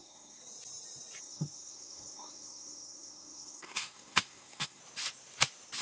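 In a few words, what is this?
knocking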